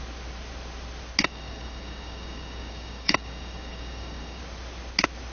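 Three computer mouse clicks about two seconds apart, each a sharp click followed at once by a smaller second tick, over a faint steady low hum.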